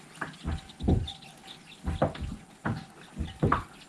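Small waves lapping and slapping against the plastic hull of a sit-on-top kayak: soft, irregular splashes about every half second to a second.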